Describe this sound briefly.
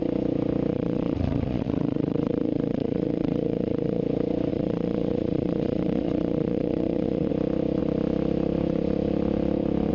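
Dirt bike engine running steadily under load while riding a gravel track, heard from on board the bike.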